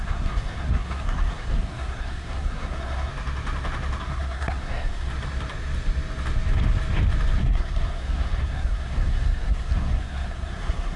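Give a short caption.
Ferry under way: a low rumble of the ship's engines, with wind buffeting the microphone and a faint steady hum.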